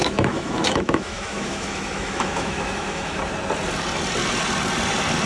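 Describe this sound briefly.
A Jeep's hood latches being worked by hand.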